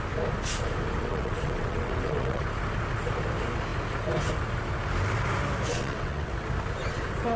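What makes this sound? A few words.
motor grader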